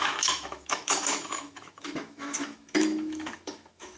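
Irregular metallic clinks and rattles as a Snapper rear-engine rider's chain case, with its roller chain and sprocket, is wiggled by hand back onto its shaft.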